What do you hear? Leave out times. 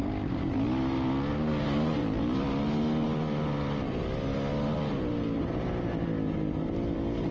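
A vehicle engine running steadily, its pitch rising and falling several times as it speeds up and eases off, over a constant rushing noise.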